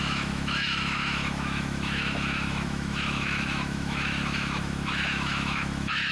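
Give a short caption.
Young European badgers calling as they play.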